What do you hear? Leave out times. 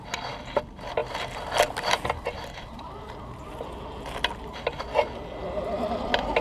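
Axial SCX10 II electric RC rock crawler driving over rocks and dry leaves: the small motor and gears whine, with scattered sharp clicks and knocks as the tires and chassis climb the stones and crush the leaves.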